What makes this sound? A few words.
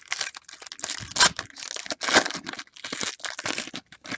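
card pack wrapper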